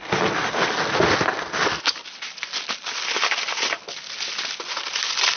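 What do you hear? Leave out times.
Plastic bubble wrap crinkling and rustling as it is wrapped around a small cardboard box and packed into an outer carton, with many sharp little crackles.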